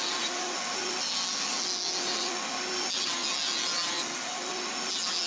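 Thickness planer running, its cutterhead planing wooden boards as they feed through; a loud, steady machine noise whose cutting hiss comes and goes as each board passes.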